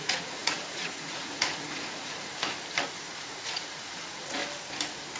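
Boondi (gram-flour batter drops) deep-frying in hot oil in a steel kadai: a steady sizzle with a handful of sharp, irregular clicks and pops.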